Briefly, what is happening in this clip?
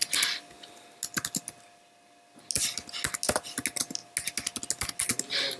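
Typing on a computer keyboard.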